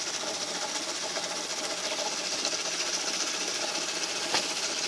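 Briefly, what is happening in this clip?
Siemens dishwasher running.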